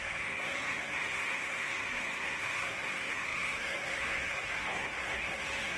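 Moskva-2020 metro train pulling away from the platform and gathering speed, a steady running noise of the train in an underground station.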